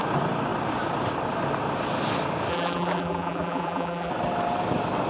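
Steady outdoor background noise: an even rumble and hiss with no distinct event, and a few faint hisses in the first half.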